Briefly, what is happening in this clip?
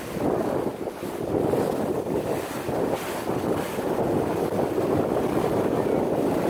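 Bow wave of a moving vessel rushing and splashing along the hull, with wind buffeting the microphone: a steady loud rush that swells and eases slightly.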